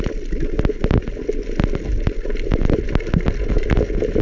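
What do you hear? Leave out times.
Underwater ambience picked up by a camera in a waterproof housing.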